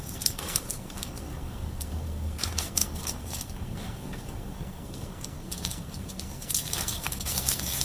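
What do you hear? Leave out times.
Thin plastic sauce bag crinkling as chili sauce is squeezed out of it, in scattered crackles.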